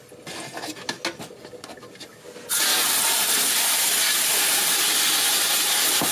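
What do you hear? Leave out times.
Garden-hose pistol spray nozzle spraying water onto a crab in an aluminium steamer pot.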